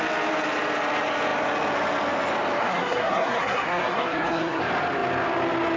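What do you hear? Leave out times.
A field of production-based sports race cars at full throttle just after the race start, many engines running together in a loud drone.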